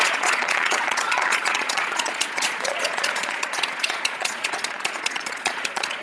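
Audience applauding, the clapping thinning out and growing quieter toward the end.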